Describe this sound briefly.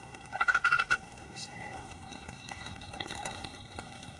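Two loud series of turkey yelps.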